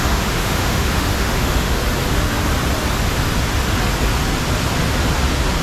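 Steady, loud rush of water from a waterfall and the fast-flowing river rapids below it.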